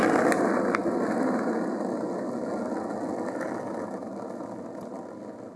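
Skateboard wheels rolling on asphalt: a steady rumble that fades as the board rolls away, with a couple of sharp clicks about a second in.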